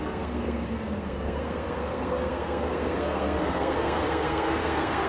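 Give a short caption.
Racing engines at high revs running along a straight.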